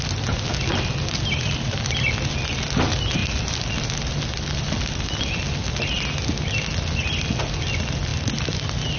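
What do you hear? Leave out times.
Noodles and vegetables crackling and sizzling gently on a hot Blackstone flat-top griddle over a steady low hum, with birds chirping in the background.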